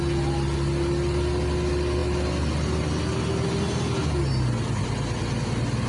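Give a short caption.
Cabin sound of a LiAZ 5292.67 city bus with its YaMZ-53624 natural-gas engine idling steadily.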